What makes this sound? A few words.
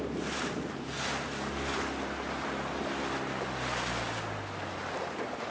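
ship horn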